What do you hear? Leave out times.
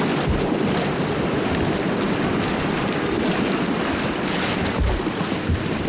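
River water rushing steadily over rapids, with wind buffeting the microphone and a few short knocks.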